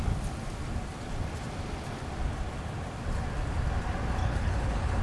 bad freienwalde/oder: uchtenhagenstraße - the city, the country & me: street ambience
mic in the window, street ambience, rustling leaves, church bells
the city, the country & me: january 4, 2015
Bad Freienwalde (Oder), Germany, 4 January 2015, 12:11